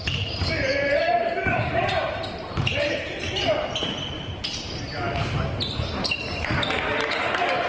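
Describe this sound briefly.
A basketball bouncing on a hardwood court during a scrimmage, amid players' indistinct calls and shouts in a large gym.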